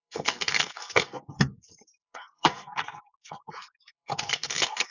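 Tarot cards being shuffled by hand: papery rustling and clatter in irregular bursts, with a few sharp taps.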